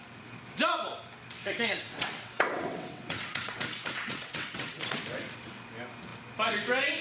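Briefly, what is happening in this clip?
Fencing with steel longswords: a run of sharp knocks and clashes, some briefly ringing, with short voices calling out in between.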